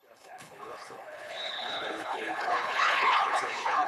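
Indistinct voices of lacrosse players calling out during practice on an indoor turf field, fading in over the first second or so and growing louder near the end. A brief high steady tone sounds about one and a half seconds in.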